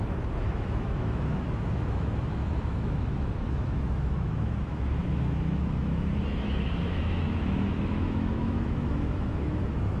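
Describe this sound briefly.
Street traffic: a steady rumble of passing vehicles.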